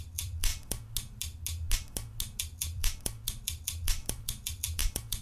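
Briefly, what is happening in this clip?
Sampled pen clicks and snaps played by a MIDI arpeggiator through a sampler as a percussion pattern: short, sharp clicks in an even rhythm, some hits louder than others.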